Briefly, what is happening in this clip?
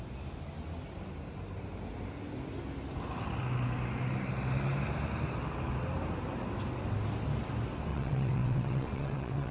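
Road traffic on a city street, a steady rumble of passing cars.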